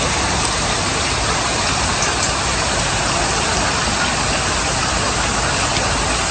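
Steady rushing hiss of a misting water-feature fountain spraying over a shallow pool, with a low rumble underneath; it fades out at the very end.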